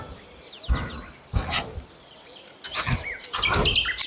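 Birds chirping now and then, with a few short knocks scattered through, between stretches of near silence.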